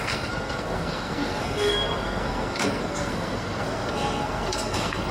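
Steady engine-assembly-line hall noise with a few sharp metal clanks, the loudest about two and a half seconds in, as a crankshaft is lowered into an engine block with a hoist gripper.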